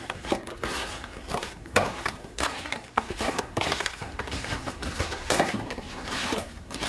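A metal spoon stirring and tossing diced raw potatoes in a disposable aluminium foil pan: irregular scrapes and clinks as the pieces tumble.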